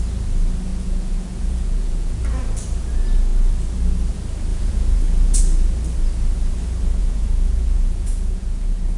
Tempelhofer Feld, Berlin, Deutschland - within deep manhole
havn't recognized this about 4 to 5 meter deep manhole before. standing wave of low frequency inside, and some dripping water. will reviste when outside sounds are present, which will probably influence the resonance inside. hot and quiet saturday morning.
Sony PCM D50, DPA4060)
Berlin, Germany, July 2013